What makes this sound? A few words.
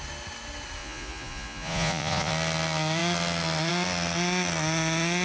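chainsaw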